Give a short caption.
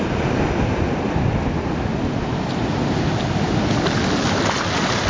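Ocean surf breaking and washing up the beach, with wind rumbling on the microphone.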